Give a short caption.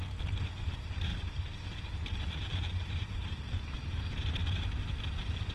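Harley-Davidson touring motorcycle's V-twin engine running steadily at road speed, mixed with wind rushing over the camera microphone.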